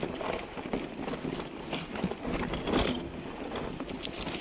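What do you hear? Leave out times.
Mountain bike rolling over a rough trail: steady tyre and wind noise with frequent irregular knocks and rattles from the bumps.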